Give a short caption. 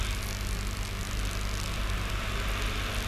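Steady low background rumble with a faint even hiss and no speech.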